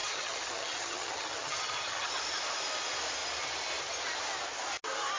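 Steady hubbub of a crowded city street: many voices mixed with traffic noise. About five seconds in, the sound cuts out for an instant and comes back.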